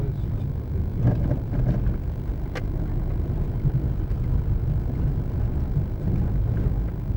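Steady low rumble of a vehicle on the move, with one sharp click a little under three seconds in.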